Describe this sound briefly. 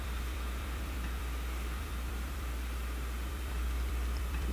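Room tone: a steady low hum and faint hiss, with no distinct sound.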